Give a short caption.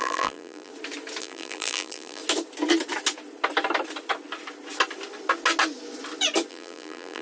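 Scattered knocks, taps and clicks as wooden wall panels are handled and fitted.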